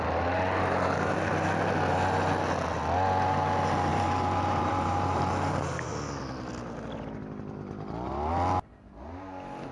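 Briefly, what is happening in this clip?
Two-stroke engine of a NAC-BC520V petrol brush cutter running while its line head cuts long grass.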